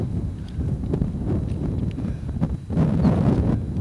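Wind buffeting a camera microphone, a low uneven rumble, with a few faint knocks.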